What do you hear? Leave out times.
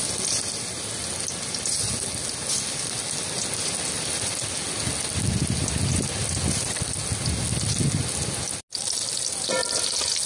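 Battered raw jackfruit bajji deep-frying in hot oil in a metal pan: a steady sizzle with scattered pops.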